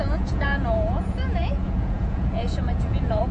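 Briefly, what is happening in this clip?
Steady low rumble of road and engine noise inside the cabin of a moving car at highway speed.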